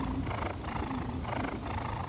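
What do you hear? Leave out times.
Domestic cat purring faintly and continuously, close to the microphone.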